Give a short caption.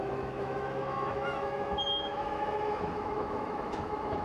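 Onboard running sound of a JR East E233 series motor car.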